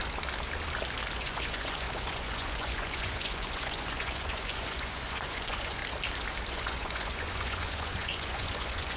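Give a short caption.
Steady rain falling into a puddle, a continuous patter with individual drops plinking into the water here and there.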